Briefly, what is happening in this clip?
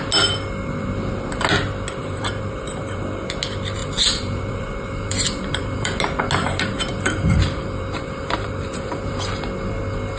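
Steel spoon spreading garlic butter onto bread slices on a paper plate: scattered scrapes and sharp clicks of the spoon against the bread and plate, coming in small clusters, over a faint steady hum.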